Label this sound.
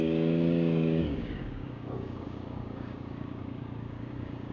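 motorcycle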